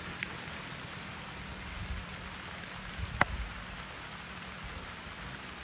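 Outdoor background of steady hiss and low rumble, with a couple of faint ticks and one sharp click about three and a half seconds in.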